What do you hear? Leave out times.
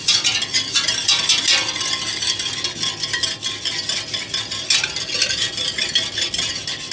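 Wire whisk stirring water in a stainless steel pot, its wires swishing through the liquid and clicking against the pot's sides.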